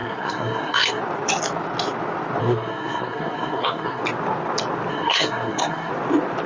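A person chewing mutton trotter curry, with wet mouth clicks and lip smacks scattered through, the sharpest about half a second in and again about five seconds in, over a steady hiss.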